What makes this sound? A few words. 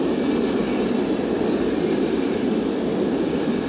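freight train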